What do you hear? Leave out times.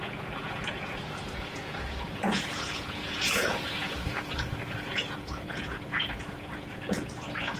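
Pineapple jam simmering and thickening in a nonstick pan as its water cooks down, bubbling with scattered soft pops, and a spatula stirring and scraping the pan now and then.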